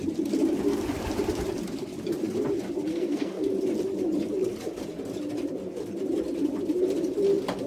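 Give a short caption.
Many domestic racing pigeons cooing at once, a constant overlapping murmur, with now and then a brief flap of wings. It is the courting cooing of a loft during the pairing season, sounding close and boxed-in inside the small wooden loft.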